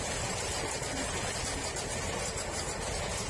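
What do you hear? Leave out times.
Indian Railways diesel locomotive approaching, its sound growing steadily louder.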